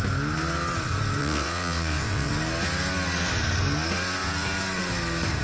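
A two-stroke snowmobile engine revving up and falling back again and again, about once a second, over a steady low drone. The sled is working to free a snowmobile stuck in deep snow on a tow strap.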